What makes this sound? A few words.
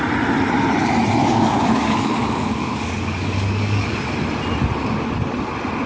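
road traffic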